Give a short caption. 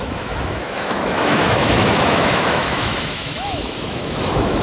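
Sea waves breaking and washing ashore.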